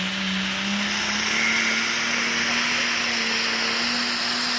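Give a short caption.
Turbocharged diesel engine of a pulling tractor at full load, dragging the weight sled.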